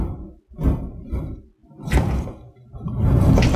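A few faint, brief soft rustles from gloved hands and plastic IV tubing being handled, with a longer rustle near the end.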